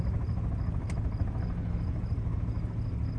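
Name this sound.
farm machinery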